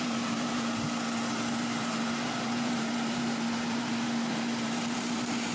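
Steady hum of an outdoor air-conditioning condenser unit running, with one low, even tone over a soft fan noise.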